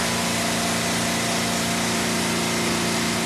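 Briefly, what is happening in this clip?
PDQ ProTouch Tandem friction car wash running: a steady motor hum from the gantry and its spinning foam brushes over a haze of spraying water.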